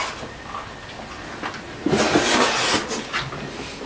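A bite into a cheeseburger and chewing, with a short rustling, scraping noise about two seconds in that lasts about a second.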